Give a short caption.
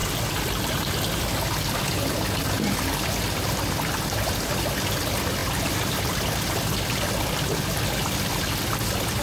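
Steady splashing and bubbling of water churning up at the surface of a koi pond.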